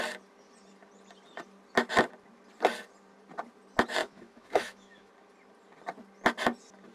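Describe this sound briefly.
Hand-embroidery needle pushing through taut fabric and the stranded cotton thread being drawn through.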